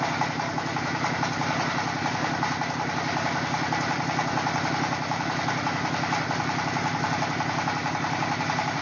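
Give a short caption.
Small stationary engine running steadily, belt-driving a band sawmill as a log is sawn.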